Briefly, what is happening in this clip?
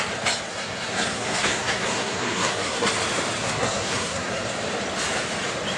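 Covered hopper cars of a freight train rolling past, their steel wheels clacking over rail joints amid steady rolling noise.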